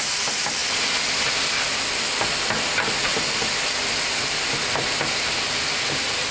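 Minced beef frying in a pan: a steady sizzling hiss with scattered small pops.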